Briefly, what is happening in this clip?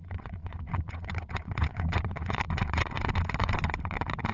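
Plastic wagon rattling and rumbling as it is pulled quickly over concrete, heard close up from the wagon itself.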